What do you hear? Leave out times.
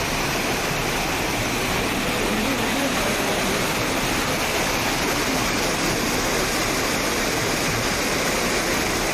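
Muddy floodwater rushing and churning through an overflowing storm-water drain: a steady, loud rush.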